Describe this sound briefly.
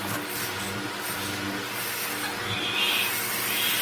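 A steady hiss over a faint low hum.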